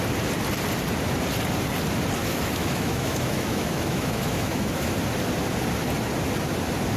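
Steady rushing of a fast-flowing, monsoon-swollen river, an even noise with no breaks.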